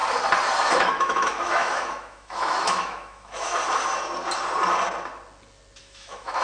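Tin cans slid and shuffled across a tabletop: rasping scrapes in about five bursts of a second or two each, with short pauses between.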